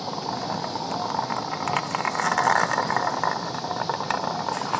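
Surgical suction running, a steady low hiss as the suction tube draws blood and fluid from the open chest.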